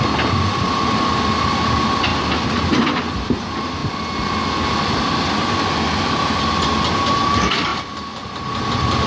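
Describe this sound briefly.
Hitachi EX200 crawler excavator's diesel engine running as it works, with a steady high whine from the machine, over the rush of fast river rapids. The level dips briefly a few times.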